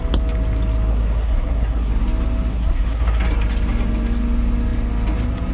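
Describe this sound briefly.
Liebherr 914 Compact wheeled excavator heard from inside its cab: the diesel engine runs steadily with a constant whine as the bucket piles dirt.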